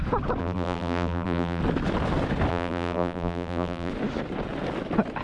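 Round plastic 'apple' saucer sled sliding fast over packed snow: a continuous rumbling scrape with many small bumps and knocks, with wind on the microphone.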